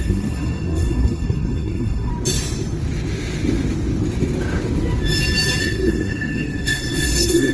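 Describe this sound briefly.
Empty covered hopper cars of a freight train rolling past with a steady low rumble of wheels on rail.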